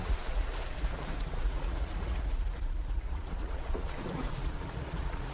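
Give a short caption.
Sportfishing boat's engine running with a steady low hum under the rush and slap of water along the hull and wind on the microphone.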